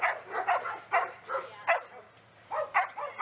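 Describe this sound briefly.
Dogs barking rapidly and repeatedly.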